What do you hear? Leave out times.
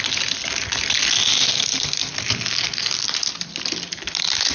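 Thin slices of dried bar soap crunching and snapping as they are crushed by hand into flakes, in repeated crackly bursts of uneven loudness.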